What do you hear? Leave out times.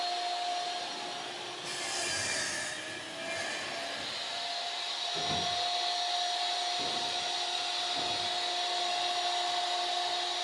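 Vertical panel saw's motor running with a steady whine.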